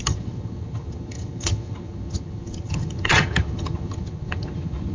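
Hands handling and pressing paper pumpkin cutouts, backed with foam adhesive squares, onto a cardstock card: scattered light clicks and paper rustles, with one sharper tap a little over three seconds in.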